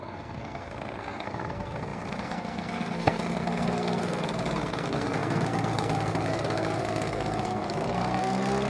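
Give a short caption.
Engine and propeller of a 50%-scale clipped-wing Piper Cub radio-control plane in flight, a steady drone whose pitch sags and rises several times as the throttle and flight path change.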